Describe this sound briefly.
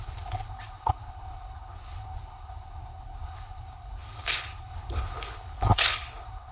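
Handling of a MeFOTO S-series travel tripod's two-piece center column as it is lowered. A few faint ticks.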